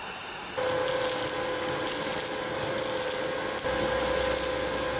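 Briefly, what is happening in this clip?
Metalwork on a dump truck's rear gate.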